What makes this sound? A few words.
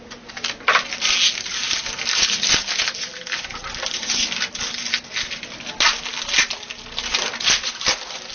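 card pack wrapper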